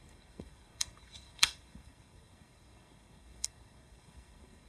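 A handful of light clicks and taps from a paper cut-out being handled and positioned on a planner page on a desk, the sharpest about one and a half seconds in.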